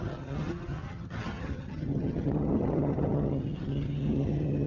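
Yamaha FZ6 600 cc inline-four engine accelerating hard. Its pitch climbs, dips briefly about a second in, then climbs again: the throttle is chopped and snapped back open to pop the front wheel up. From about one and a half seconds in, a loud rush of wind and engine noise takes over.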